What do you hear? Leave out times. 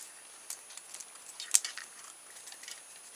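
Small clicks, taps and scrapes of a small screwdriver and fingers working on the frame and parts of a toy RC helicopter being taken apart, scattered irregularly with a few sharper clicks.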